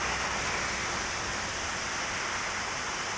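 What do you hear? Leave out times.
Airbus A330-343's Rolls-Royce Trent 700 jet engines running at low taxi power as the airliner rolls slowly: a steady jet rush and rumble.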